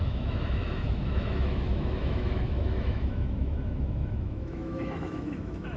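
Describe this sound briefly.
A commuter train running past close by at a level crossing, heard from inside a car.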